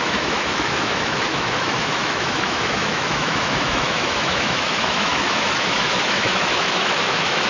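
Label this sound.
stream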